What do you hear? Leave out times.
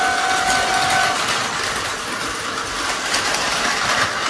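Two battery-powered Tomy Plarail toy trains, one the MSE Romance Car, running on plastic track: a steady whir of small motors and gears with wheel clatter.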